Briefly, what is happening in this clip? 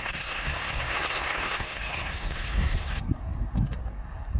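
Stick (SMAW) welding arc crackling steadily as a steel bracket is welded onto the harrow's steel frame.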